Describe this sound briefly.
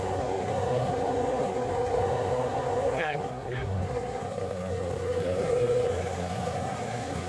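A Sea Ray 270 Sundancer's engine running under way, a steady hum with water rushing in the wake.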